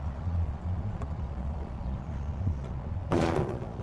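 A single loud, sharp clunk of the 1962 Imperial's metalwork about three seconds in, ringing briefly, over a steady low outdoor rumble.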